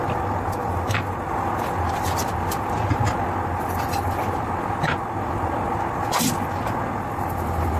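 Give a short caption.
Kitchen handling sounds on a wooden cutting board: about eight sharp, irregularly spaced taps and clicks of a knife, plastic tub and packaging being set down and handled, over a steady background hiss.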